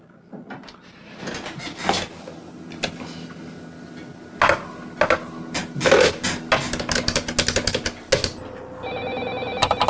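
Rapid, uneven clatter of typing on a computer keyboard, then near the end a telephone rings once with a trilling ring lasting about two seconds.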